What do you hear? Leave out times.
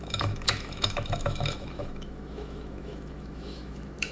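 Close-miked eating of a chocolate chip cookie with a bowl of iced milk: wet chewing and liquid sounds, with a handful of sharp clicks scattered through.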